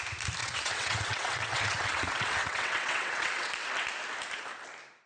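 Audience applauding, a dense patter of hand claps that fades out near the end.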